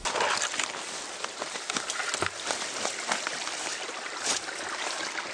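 Footsteps through dry grass and brush: continuous rustling of dry leaves with many small, irregular crackles of twigs, starting abruptly a moment in.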